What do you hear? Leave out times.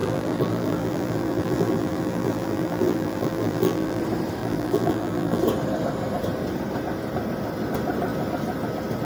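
ROPA Maus sugar beet cleaner-loader running steadily while loading: engine and conveyor chains.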